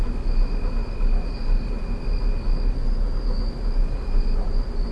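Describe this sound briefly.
Steady high insect trill, cricket-like, over a low rumble of ambience.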